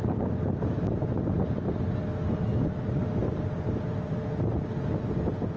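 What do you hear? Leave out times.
Strong wind buffeting the microphone on a ferry's open deck, over the steady running of the ship's engine and the rush of a rough sea.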